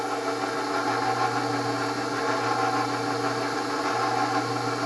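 KitchenAid Professional 5 Plus stand mixer running steadily with no load, its motor and gears giving an even hum. It runs smoothly, without the earlier grinding, now that the chewed-up worm gear, broken sleeve bearing and cracked transmission housing have been replaced and regreased.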